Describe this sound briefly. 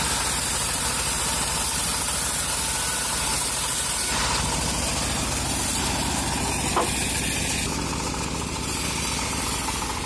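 Homemade log bandsaw sawing a teak log, driven by a stationary single-cylinder diesel engine that runs steadily throughout.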